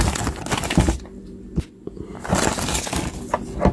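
Clear plastic shrink-wrap crinkling and tearing as it is peeled off a metal trading-card tin, in two spells with a pause between, and a sharp click near the end.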